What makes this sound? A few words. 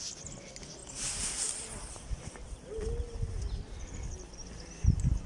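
wind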